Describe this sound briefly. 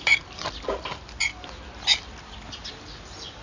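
Close-miked wet chewing of a mouthful of rice noodles in coconut curry, full of small mouth clicks. A few sharper clicks of a metal spoon and fork against the plate stand out.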